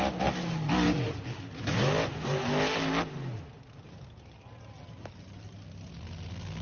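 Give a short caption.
Off-road vehicle engines revving hard at high rpm, their pitch swooping up and down.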